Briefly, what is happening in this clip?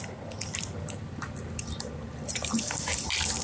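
Cardboard mascara box handled close to the microphone: scattered small clicks and crinkles over a low rumble.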